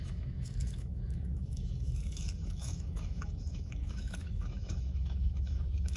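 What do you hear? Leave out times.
A man chewing a mouthful of McDonald's french fries close to the microphone, with small soft crunching clicks over a steady low hum.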